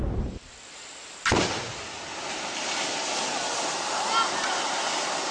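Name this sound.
underwater explosion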